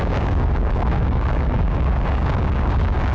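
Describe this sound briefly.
Saturn V rocket launch.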